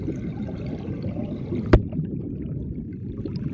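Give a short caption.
Muffled low rush of river water heard through a GoPro's underwater housing, broken by many sharp knocks and clicks of the housing.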